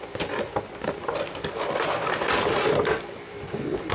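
Action-figure packaging being opened by hand: the cardboard box and its clear plastic blister tray crinkle, scrape and crackle in a string of short bursts, the two loudest a little past halfway.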